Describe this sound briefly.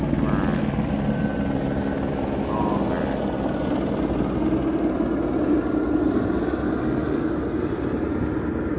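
Helicopter flying over with a steady rotor and engine drone.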